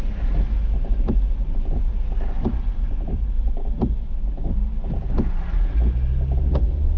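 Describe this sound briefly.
Inside a car driving through heavy rain: a steady low rumble of the car on the wet road, with many irregular taps of rain striking the windshield and roof.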